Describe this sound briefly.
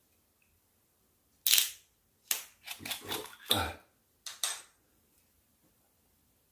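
A glass soju bottle being opened: a quick run of sharp clicks and cracks as the cap is worked loose.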